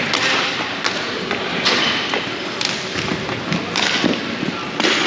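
Irregular sharp thuds and knocks from play during a team game, roughly one a second, over a steady background murmur.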